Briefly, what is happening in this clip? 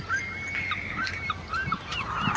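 A bird calling, faint.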